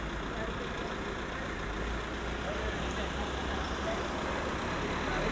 Berlin: Vermessungspunkt Maybachufer / Bürknerstraße - Klangvermessung Kreuzkölln ::: 07.07.2012 ::: 01:07